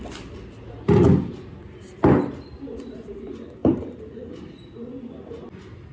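Three knocks from smartphones being handled and set down on a wooden table: a dull thud about half a second in, a sharper, louder knock a second later, and a smaller knock about three and a half seconds in.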